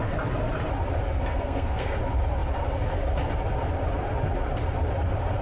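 Passenger sleeper train running on the rails, heard from inside the carriage: a loud, steady low rumble with a couple of faint wheel clicks.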